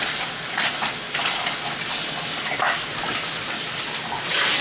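Kitchen tap running into a stainless-steel bowl as green chiles are rubbed clean under the stream, a steady splashing hiss. A short knock about three seconds in, and the splashing grows louder near the end.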